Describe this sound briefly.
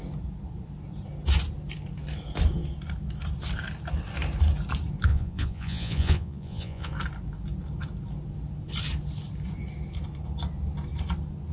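Scattered small clicks, taps and scrapes of a screwdriver and grip screws as a grip panel is fitted and screwed onto a WE 1911 airsoft pistol frame, over a low steady hum.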